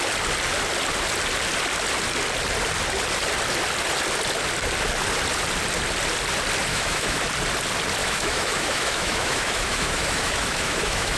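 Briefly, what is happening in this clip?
Small brook swollen with high water rushing steadily.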